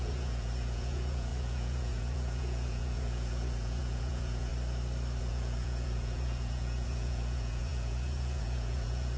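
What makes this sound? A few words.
aquarium air pump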